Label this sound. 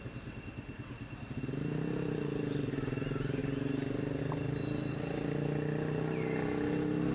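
engine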